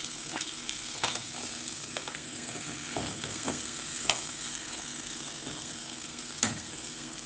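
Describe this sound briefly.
Sliced onions and spices sizzling in hot oil in a metal sufuria as they fry down towards browning, with scattered clicks and scrapes of stirring against the pan.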